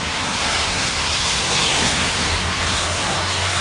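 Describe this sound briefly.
Steady rushing outdoor noise with an uneven low rumble underneath, from wind on the microphone and traffic on wet streets.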